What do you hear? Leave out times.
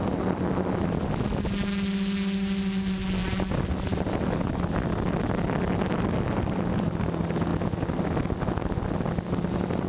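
DJI F450 quadcopter's brushless motors and propellers humming steadily as heard from the onboard camera, with heavy wind rush over the microphone.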